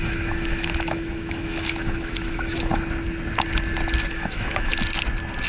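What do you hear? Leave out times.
Wind and sea spray rushing over a chest-mounted action camera on a banana boat towed at speed. A steady engine hum runs underneath, with frequent sharp knocks and splashes of water hitting the camera.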